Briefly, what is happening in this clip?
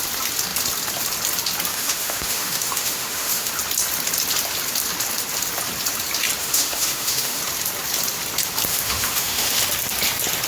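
Steady rain falling, with many close raindrops ticking sharply over the even hiss.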